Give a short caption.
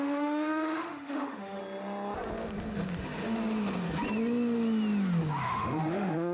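Rally car engines driven hard, the note climbing and dropping again and again through gear changes and lifts, with skidding tyres.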